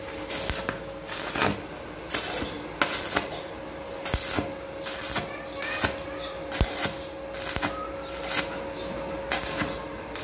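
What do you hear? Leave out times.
Stick (arc) welding on a light steel canopy frame.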